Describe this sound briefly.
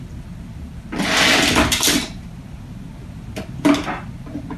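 Toy monster trucks handled and knocked about on the floor.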